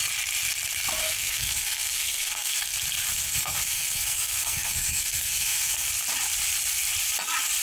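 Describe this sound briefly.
Chopped garlic frying in oil in a frying pan, a metal spatula clicking and scraping on the pan.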